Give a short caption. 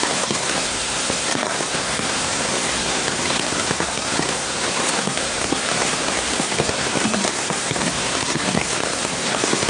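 Steady rain falling: an even hiss made of many small drop hits.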